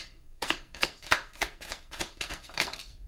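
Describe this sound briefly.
A deck of tarot cards being shuffled by hand.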